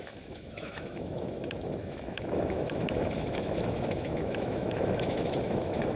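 Mountain bike rolling fast down a dirt singletrack: a steady rumble of tyres on the ground, with sharp clicks and rattles from the bike jolting over bumps. The rumble grows louder about two and a half seconds in.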